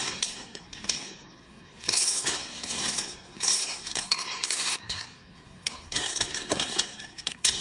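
Dry pasta pieces being picked by hand out of a glass jar and dropped into a ceramic bowl, rattling and clinking against the glass and china in several short bursts.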